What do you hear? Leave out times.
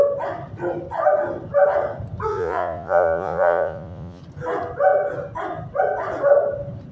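Dogs barking in a shelter kennel, many short barks in quick runs.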